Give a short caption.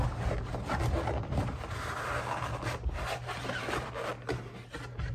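Cardboard motor box being opened and handled, with rubbing and sliding of the box flaps and packaging and several sharp taps or clicks.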